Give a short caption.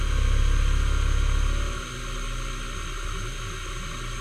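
Milling machine with an end mill cutting a metal block held in a vise.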